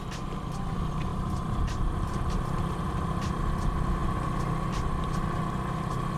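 Outboard motor running steadily at trolling speed, a constant low drone with a steady hum on top and scattered light ticks.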